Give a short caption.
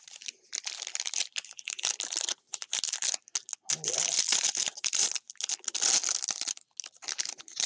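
Foil baseball card pack wrapper being torn open and crinkled by hand.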